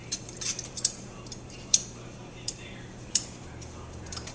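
Metal kitchen tongs clicking as ribs are lifted from a foil pan onto a plate: about eight short, sharp clicks at uneven intervals, over a low steady hum.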